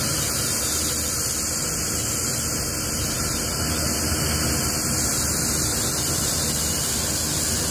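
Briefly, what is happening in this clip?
Pressure washer jetting a concrete floor: a steady, loud high-pitched hiss of the water jet, with the even hum of the washer's motor and pump beneath, holding level throughout.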